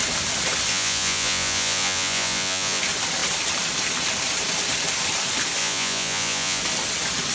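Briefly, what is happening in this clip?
Heavy rain pouring down steadily in a dense, even hiss.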